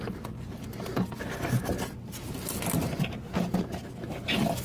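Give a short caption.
Handling noise: scattered light clicks and rustles as a gloved hand works an ABS wheel speed sensor cable into its plastic channels and clips.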